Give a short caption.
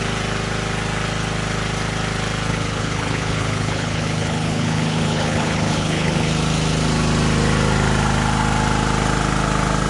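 Bison 3 kVA petrol generator running steadily at constant speed.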